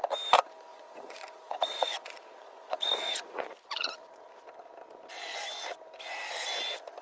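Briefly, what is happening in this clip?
Cordless drill driving wood screws into the plank wall of a wooden enclosure: the motor whines in a series of short trigger bursts.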